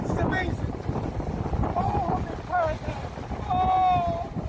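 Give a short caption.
A voice calling out wordlessly in short exclamations.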